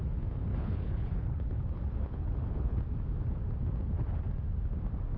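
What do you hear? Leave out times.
Heavy wind buffeting on the microphone of a motorcycle riding at speed: a steady, loud low rumble that never lets up.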